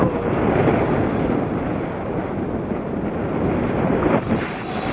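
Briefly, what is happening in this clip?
Wind rushing and buffeting over a small camera's microphone during a tandem paraglider flight, swelling for most of the stretch.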